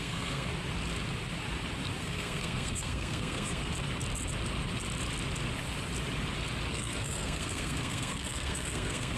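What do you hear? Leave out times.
Steady wind rumble on the microphone mixed with road and traffic noise from a vehicle moving through traffic.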